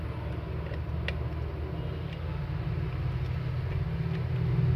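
Steady low engine-like rumble in the background, with one sharp small click about a second in.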